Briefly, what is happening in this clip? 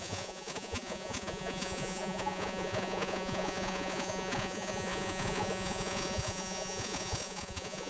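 Freight cars of a long mixed freight train rolling past at speed: a steady loud rumble and clatter of steel wheels on rail, with thin high squeals from the wheels coming and going.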